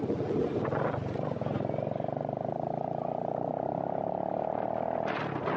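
Motorcycle engine running while riding along. From about one and a half seconds in it holds a steady, rapidly pulsing buzz, which breaks up near the end among street noise and voices.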